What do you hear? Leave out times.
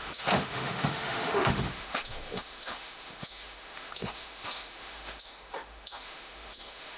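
A dog rustling and rolling about in grass.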